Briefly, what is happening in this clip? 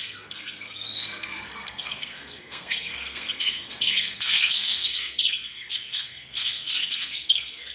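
Several caged small birds, budgerigars among them, chattering and chirping.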